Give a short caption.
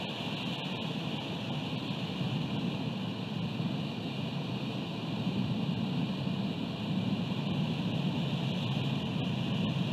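Steady rushing noise of wind and ocean surf on an exposed outdoor nest-camera microphone, even and unbroken throughout.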